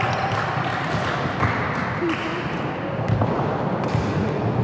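Basketball bouncing on a hard indoor court, with short knocks over a steady, noisy hall background.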